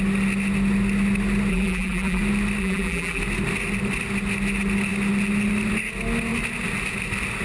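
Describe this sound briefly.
A car engine running steadily at cruising speed with road and wind noise, its pitch shifting slightly as the car eases off and picks up speed.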